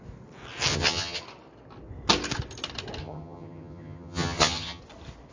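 Broken plastic toy-iron fragments cracking and scraping underfoot on concrete: four separate crunches a second or two apart, the sharpest about two seconds in.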